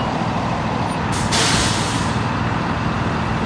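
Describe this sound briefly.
Steady low rumble of road traffic.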